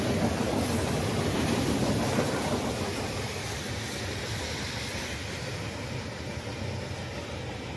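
Freight train cars rolling past at close range: a steady rumble of steel wheels on the rails that eases slowly as the last cars go by, then cuts off abruptly near the end.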